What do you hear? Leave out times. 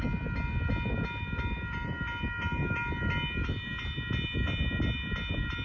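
BNSF intermodal freight train passing close by: a continuous rumble and rattle of wheels and cars on the rails. Over it the grade-crossing warning bell rings steadily.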